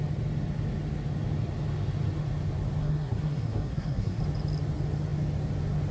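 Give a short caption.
Steady low engine drone that holds unchanged throughout. A few brief high peeps sound over it.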